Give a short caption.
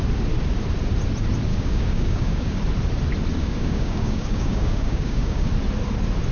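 Outdoor ambience: a steady low rumble.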